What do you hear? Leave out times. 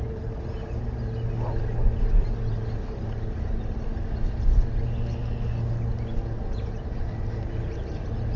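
Steady low outdoor hum on the nest camera's microphone.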